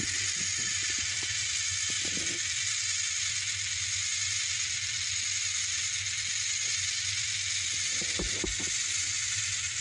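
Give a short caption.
Battery-powered Thomas & Friends toy train motors whirring steadily as the coupled engines strain against each other on plastic track.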